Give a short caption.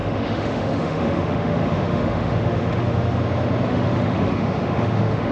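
Scania P410 truck's diesel engine heard from inside the cab while driving, over steady road and tyre noise. The engine note steps up and down several times.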